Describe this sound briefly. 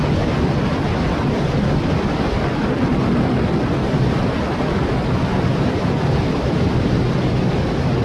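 Motorcycle engine running steadily at cruising speed under heavy wind rush on the microphone.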